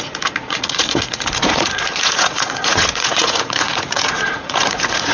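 Clear plastic bag crinkling and crackling irregularly as it is handled and pulled open.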